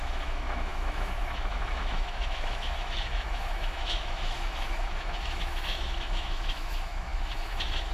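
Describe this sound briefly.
Heavy wind buffeting on the microphone over the steady tyre and road noise of a car driving fast down a mountain road.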